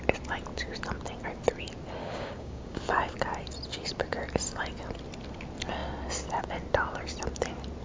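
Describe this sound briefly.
Close-miked chewing of a mouthful of burger and fries, with many small wet mouth clicks and smacks coming irregularly throughout.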